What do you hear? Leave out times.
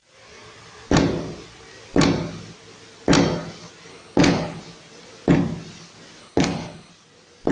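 A steady rushing water-like noise cuts off suddenly.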